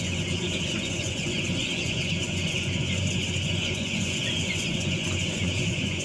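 Dense, steady chorus of peeping from a crowded flock of young broiler chicks, many birds calling at once with no pause.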